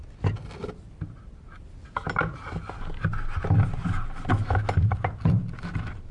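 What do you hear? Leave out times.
Drill press boring into plywood with a spade bit.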